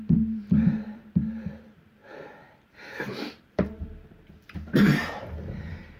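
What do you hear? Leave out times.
A man breathing hard through the burn of a just-eaten HP22B super-hot chili pepper.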